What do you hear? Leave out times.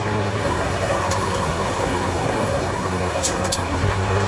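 Heavy semi truck's diesel engine running steadily under way, with road noise inside the cab. A few light clicks or rattles come through.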